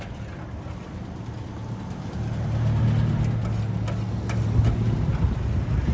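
A motor vehicle's engine running nearby, a low hum that grows louder about halfway through and then eases off, with a few sharp clicks over it.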